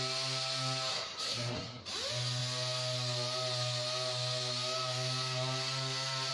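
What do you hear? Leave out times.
A burst of compressed-air hiss that fades.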